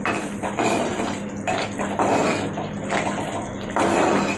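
A steel spoon stirring and scraping thick, wet tomato-onion masala in a kadai, making irregular scrapes and soft wet squelches. The sharper scrapes come just after the start and again about four seconds in.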